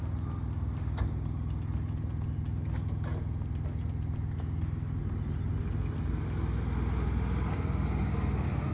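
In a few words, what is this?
truck engine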